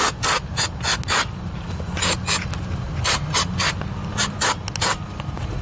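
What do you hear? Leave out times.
A rag and gloved hand rubbing and wiping the hub mounting bore of a rear drum-brake backing plate during cleaning.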